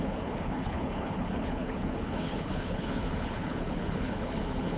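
Wood lathe running steadily; about two seconds in, sandpaper is pressed against the spinning cherry goblet and a hiss of sanding joins the hum.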